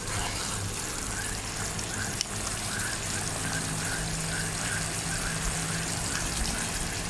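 Thick coconut-milk gravy with shredded banana blossom simmering and bubbling in a wok, a steady run of small pops a few times a second, with a spatula stirring through it and a few sharp clicks. The gravy is cooking down and thickening.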